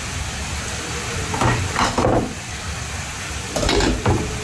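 Metal lid being set on a saucepan, clinking and knocking against the rim about two seconds in and again near four seconds, over a steady sizzle of pork frying in a pan.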